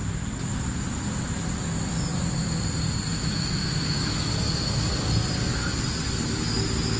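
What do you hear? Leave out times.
Outdoor background of a steady, high insect buzz over a low rumble of distant engines or traffic.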